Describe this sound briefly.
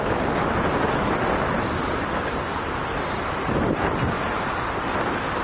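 Steady rushing wind noise on the microphone of a camera riding along on a moving bicycle, mixed with the general rumble of traffic.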